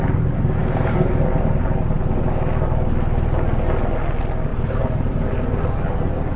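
Steady, even aircraft engine drone.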